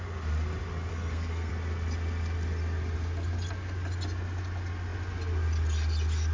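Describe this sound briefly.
Diesel engine of a small bulldozer running under load.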